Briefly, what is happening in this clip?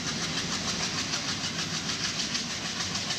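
Train running at speed, with wheel and rail noise, wind, and the low hum of the WDG3A's ALCo 16-cylinder diesel working hard as it accelerates.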